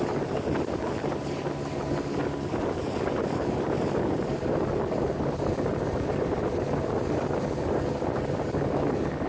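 Small boat's outboard motor running steadily at speed over choppy water, with water rushing and spraying along the hull, irregular knocks of the hull on the chop, and heavy wind on the microphone.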